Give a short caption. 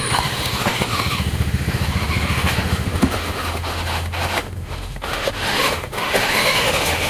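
4x4 RC rock crawler toy truck's electric motor and gearbox whining as it crawls over broken concrete and brick.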